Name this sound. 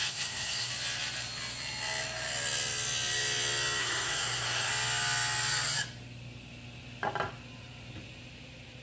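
table saw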